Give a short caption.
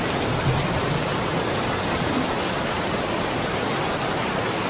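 Steady heavy rain with rolling thunder.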